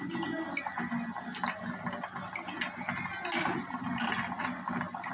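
Metal spoon stirring a liquid fish stew in a metal pot, the liquid sloshing, with a few sharp clinks of the spoon against the pot.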